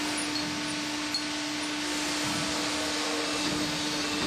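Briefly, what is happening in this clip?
Metal clanks and knocks as the container tilter's steel arm and pin are worked into a shipping container's bottom corner casting.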